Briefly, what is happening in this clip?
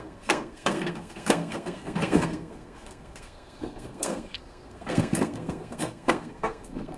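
A Paragon SC-series electric kiln's steel case and its loose sheet-metal back panel and bottom pan knocking and scraping as they are handled and the kiln is tilted upright: irregular clunks and rattles throughout.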